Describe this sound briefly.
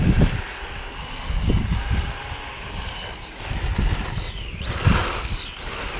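Brushless 3500 kV electric motor of a 2S RC touring car whining as it revs up and down again and again while the car is driven around, with low rumbles coming and going underneath.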